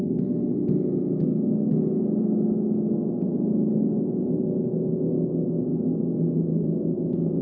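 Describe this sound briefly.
40-inch Mother Tesla gong played continuously with a soft-headed mallet, a dense, sustained wash of many overlapping low tones held at a steady level, with faint taps where the mallet meets the metal.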